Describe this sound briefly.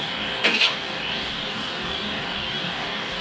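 Steel tube and angle stock clinking against a steel welding table as pieces are handled and set down.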